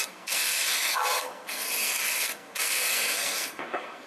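Aerosol primer spray can hissing in repeated bursts of about a second each, with short pauses between them as the nozzle is pressed and released. The spraying stops near the end.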